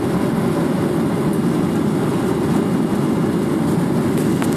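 Airliner's engines at take-off power, heard as a steady, loud rumble from inside the passenger cabin as the plane climbs just after lift-off.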